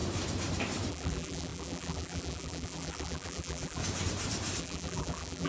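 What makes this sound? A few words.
paintbrush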